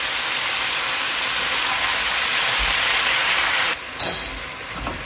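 Diced chicken and vegetables sizzling in a frying pan. About four seconds in, the sizzle drops off abruptly, followed by a short clink.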